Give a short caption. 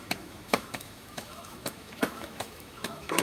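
Fingers mixing and scooping rice and chicken curry on a leaf plate.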